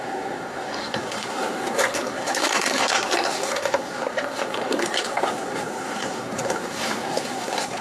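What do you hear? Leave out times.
Scattered clicks, knocks and a jangle of keys from handling around a car's steering column: an ignition key on its ring and a screwdriver against plastic trim.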